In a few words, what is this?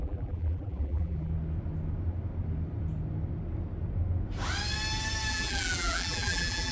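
dental drill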